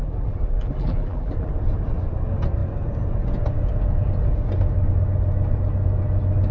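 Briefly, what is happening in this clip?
Volvo FH truck engine running steadily under way, with road noise and occasional knocks and rattles.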